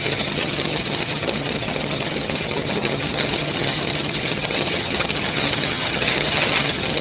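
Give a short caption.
Loud, steady rush of freefall wind buffeting a skydiver's helmet-mounted camera microphone.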